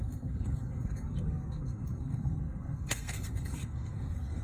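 Steady low rumble with faint scattered clicks of a fox squirrel gnawing an in-shell peanut, and one sharper crack about two and a half seconds in.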